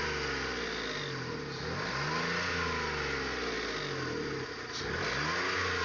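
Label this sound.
car engine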